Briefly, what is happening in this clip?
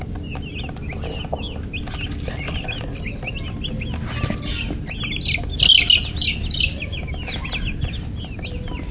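A flock of young chicks peeping without pause, many short high cheeps that drop in pitch and overlap.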